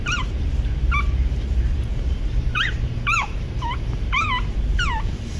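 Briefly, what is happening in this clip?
Newborn Shiba Inu puppies squeaking and whimpering in short high calls, on and off.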